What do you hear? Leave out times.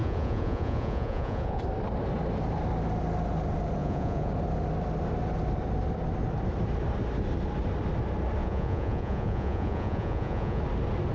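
Sodi RX-8 kart's 270cc four-stroke engine running on track, heard from a helmet-mounted camera with a dense rushing noise.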